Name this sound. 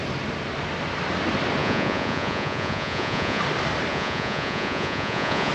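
ocean waves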